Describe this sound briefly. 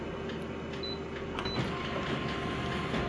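Office multifunction copier making a copy.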